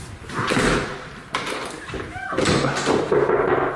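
A door slammed shut about a second in, followed by a second sharp knock, likely the latch, under half a second later; people laugh and call out afterwards.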